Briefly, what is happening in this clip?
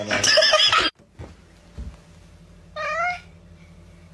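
Domestic cat meowing.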